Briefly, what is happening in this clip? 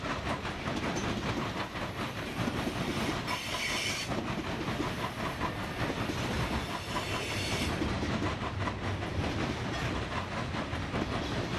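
Norfolk Southern coal train's hopper cars rolling past: steady wheel-on-rail noise with a clickety-clack rhythm of wheels over rail joints, and brief high-pitched wheel squeals a few times.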